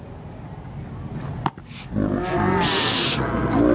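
A pitched baseball smacks into the catcher's mitt with one sharp pop about one and a half seconds in, over low stadium ambience. A long, drawn-out shout follows and runs to the end.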